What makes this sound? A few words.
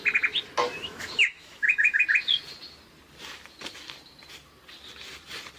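bird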